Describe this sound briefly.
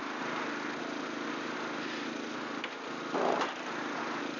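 A small engine running steadily, with a few sharp knocks over it.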